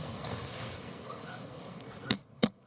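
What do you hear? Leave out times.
A hand-held rock striking a tent stake, driving it into gravelly ground.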